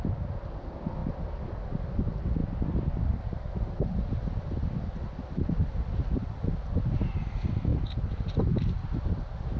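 Wind buffeting the microphone in a gusty low rumble, with scattered small knocks and scrapes from gloved hands working loose soil at a dirt-hole trap set, a couple of sharper clicks near the end.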